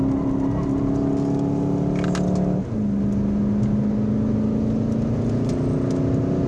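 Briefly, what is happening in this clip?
Volkswagen Golf 7 GTD's four-cylinder turbodiesel accelerating hard, heard from inside the cabin. Its pitch climbs steadily through each gear and drops sharply at the upshifts.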